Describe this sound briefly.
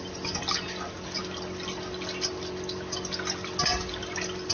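Whisk clicking and scraping against the sides of a saucepan as a thin sauce is whisked: light, irregular ticks.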